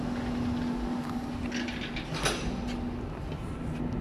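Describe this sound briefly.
Inside a KHI C151 MRT train car: steady electrical hum over an even rumble.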